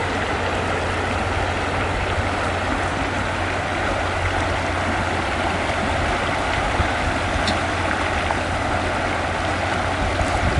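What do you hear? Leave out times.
Shallow river water rushing over rocks and small rapids.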